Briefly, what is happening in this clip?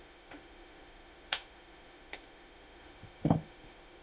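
Steel snap ring being worked into the retaining groove of a Proto 5449XLQR ratchet head with snap ring pliers and fingers.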